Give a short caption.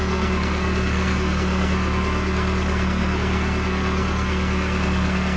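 Case backhoe's engine running steadily at idle, a constant low hum.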